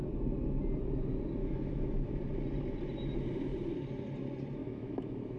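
Honda Gold Wing motorcycle engine running steadily at low speed and settling a little quieter about three and a half seconds in as the bike comes to a stop in traffic. A single sharp click sounds about four and a half seconds in.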